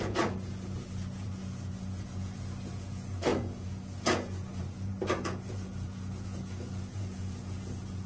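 About half a dozen light knocks and clicks from a gas stove top and its parts being handled during cleaning, spread out over a steady low hum.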